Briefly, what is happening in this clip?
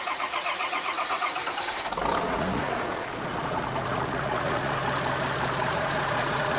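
A 1969 International 826 tractor's six-cylinder engine starting.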